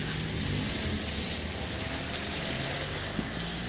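A motor vehicle going past on the road: a steady rush of tyre and engine noise over a low rumble, swelling at the start.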